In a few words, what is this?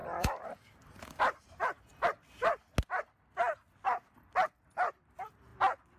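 dog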